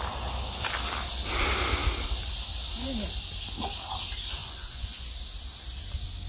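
Summer outdoor ambience: insects droning steadily at a high pitch, over a constant low rumble. No siren is heard.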